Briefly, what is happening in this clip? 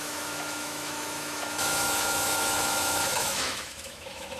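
Sunnen CV616 cylinder hone running, stroking its stones in a cylinder of a cast-iron AMC 258 straight-six block with honing oil flowing, bringing the bore to finished size.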